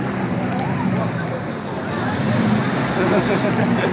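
Street traffic noise with a car engine running nearby, getting louder in the second half, with voices in the background.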